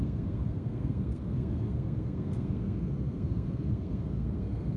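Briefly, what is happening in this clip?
Steady low cabin noise of an airliner climbing after takeoff: engines and rushing air heard from inside the passenger cabin, even and unbroken.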